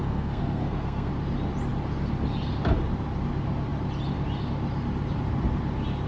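Daihatsu delivery van's engine idling steadily, with the driver's door slammed shut about two and a half seconds in.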